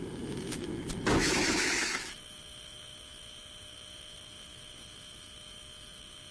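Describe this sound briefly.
Mini Skywalker RC foam plane landing in grass, heard from its onboard camera: a rushing flight noise with a few sharp clicks.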